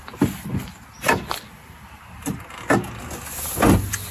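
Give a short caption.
Scattered light knocks and clicks of handling at a van's rear storage compartment.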